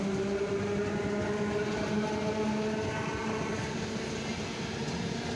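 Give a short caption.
Eight-car ER9M electric multiple unit passing close by at speed: a steady rumble of wheels on the rails with a continuous whine over it.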